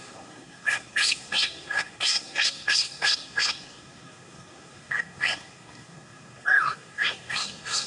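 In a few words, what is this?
monkey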